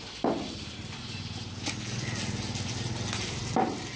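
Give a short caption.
Large butcher's knife chopping beef on a round wooden chopping block.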